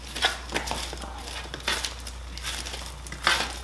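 Kitchen tongs tossing broccoli florets on a parchment-lined sheet pan: irregular rustling and crinkling of the paper, with a few sharper crinkles, the loudest a little after halfway.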